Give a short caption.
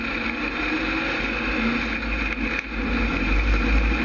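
Dirt-track modified race car's engine heard from a camera mounted on the car, running loudly with a heavy low rumble while it rolls out of the pits.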